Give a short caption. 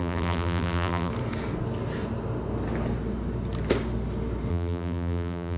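Zip-top plastic bag crinkling as buttermilk is squeezed out of it into a glass bowl.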